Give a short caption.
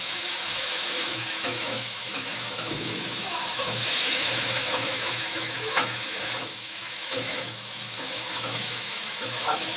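Drumstick pods, potatoes and tomatoes sizzling in hot oil in a kadhai while a metal spatula stirs them. It gives a steady frying hiss with occasional sharp clinks of the spatula against the pan.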